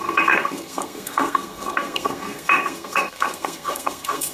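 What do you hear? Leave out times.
Stone roller of a sil noda rocked and rubbed against its stone slab, grinding spices into a wet paste.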